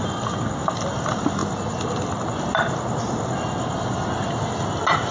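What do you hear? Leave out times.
Wooden spoon scraping cooked beans out of a glass bowl into a pot of broth, with sharp clinks and knocks of the spoon and bowl against each other and the enamel pot rim: a few scattered ones.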